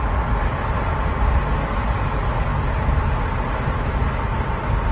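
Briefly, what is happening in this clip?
A car driving through a road tunnel, heard from inside the cabin: a steady low rumble of tyres and engine, with a faint steady hum above it.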